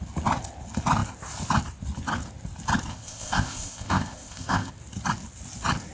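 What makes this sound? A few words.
horse hooves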